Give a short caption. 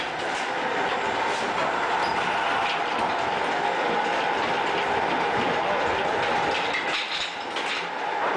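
Automatic bottling line running: a steady mechanical clatter of the conveyor, with frequent clicks and clinks from glass bottles being pushed along it.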